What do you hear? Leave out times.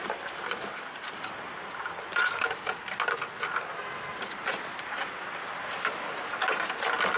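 Plastic balls rolling and rattling in a tiered ball-track cat toy as kittens bat at them: irregular light clicks and rattles, some in quick clusters.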